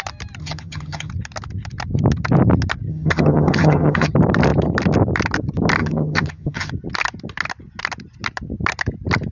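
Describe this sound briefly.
Soccer ball being juggled.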